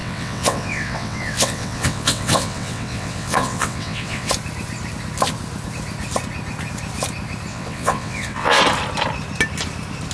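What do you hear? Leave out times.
Kitchen knife chopping carrot on a wooden chopping board.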